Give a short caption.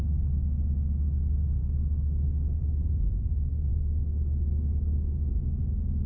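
Steady low rumble of road and engine noise inside a moving pickup truck's cab at highway speed.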